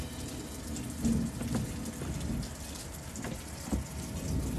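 Continuous low rumbling noise with a few short, light knocks of a wooden window sash being shifted in its frame.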